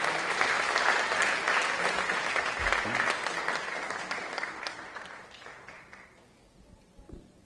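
Audience applauding, dying away about three-quarters of the way through.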